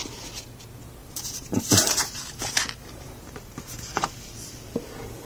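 Handling noises of a wand and its cardboard presentation box: a few light knocks and short scrapes, the loudest cluster about one and a half seconds in.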